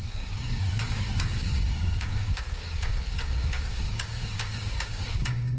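Cessna 182's Continental O-470 six-cylinder engine being cranked by its electric starter: a steady low rumble with a sharp click about two and a half times a second from about a second in. This is a starter system the owner calls definitely wounded.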